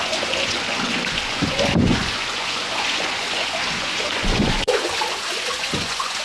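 A small waterfall trickling and splashing down a rock face into the river, a steady hiss of falling water. A single sharp knock about one and a half seconds in, and softer low thumps later on.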